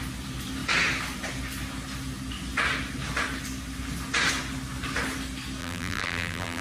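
Adult cat crunching dry kibble: short crisp crunches at irregular intervals of about a second or two, over a faint steady hum.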